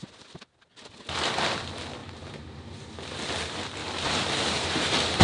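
Plastic wrap rustling as a wrapped mattress is handled and lifted, then one heavy thud near the end as the mattress drops onto the bed base.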